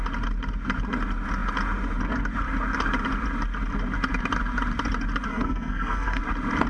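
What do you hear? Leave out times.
Ford F-150 prerunner driving over a rough dirt trail, heard from a camera mounted above the right front wheel: a steady, loud mix of engine, tyres on dirt and wind, with frequent small knocks.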